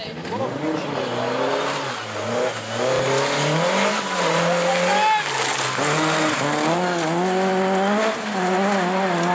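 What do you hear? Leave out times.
Rally car engine revving hard through corners, its pitch climbing and dropping with throttle and gear changes, with some tyre and gravel noise; the sound breaks off abruptly a few times where separate passes are joined.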